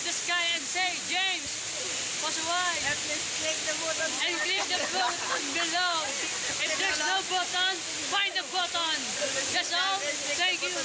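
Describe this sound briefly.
A close waterfall's steady rush of falling water, with voices chattering and laughing over it.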